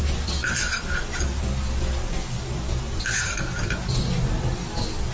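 Steel plate clinking lightly twice, each clink ringing briefly, as dry-fruit slivers are set on the barfi, over a steady low hum.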